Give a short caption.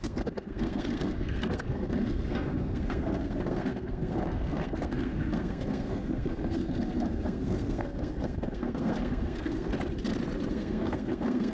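Alpine coaster sled running along its steel track: a steady rattling clatter of the wheels on the rails.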